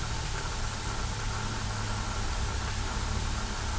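Room tone: a steady low hum with a faint even hiss.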